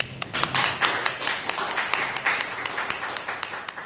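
Audience applauding: a dense patter of hand claps that starts at once, is loudest in the first second and dies away near the end.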